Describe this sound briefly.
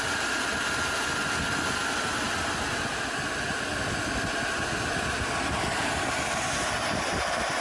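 Dell Compellent SCV2020 storage array's cooling fans spinning at full speed right after power-on: a loud, steady rush with a thin whine.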